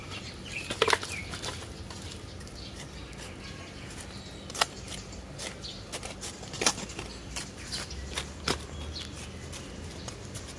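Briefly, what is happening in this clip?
Small metal hand trowel scraping and tapping compost out of a plastic container into a plastic tray, with soil and dry leaves rustling: irregular scrapes, clicks and knocks.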